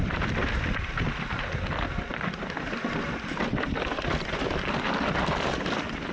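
Mountain bike rolling over a rocky trail of loose stones: tyres crunching on gravel, with frequent sharp clattering knocks as the bike rattles over the rocks.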